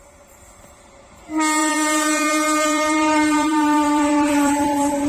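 Indian Railways train horn: one long, steady, loud blast of about four seconds that starts suddenly about one and a half seconds in. As it ends, the rumble of coaches rolling past close by takes over.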